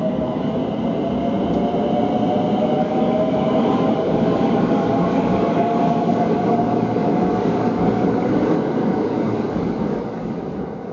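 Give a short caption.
A 521 series electric train approaches along the platform, its running noise and motor whine growing steadily louder.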